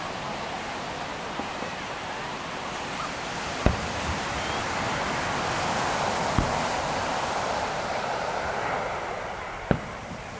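Firework shells bursting far off as sharp single booms, the loudest about three and a half, six and a half and nine and a half seconds in, over a steady wash of surf on the beach.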